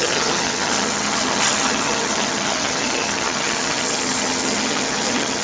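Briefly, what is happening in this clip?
Double-decker bus engines running at a bus stop as a New Routemaster pulls in: a steady drone.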